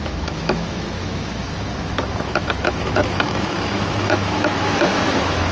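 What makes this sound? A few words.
engine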